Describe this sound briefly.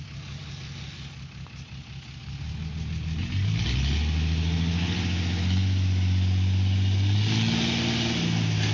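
Small dump truck's engine idling.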